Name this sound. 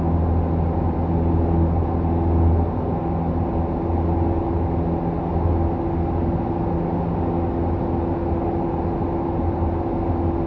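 airplane engine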